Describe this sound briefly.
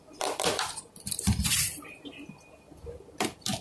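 Clear plastic tubs being handled: a series of sharp clicks and knocks.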